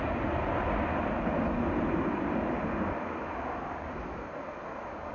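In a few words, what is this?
jet engine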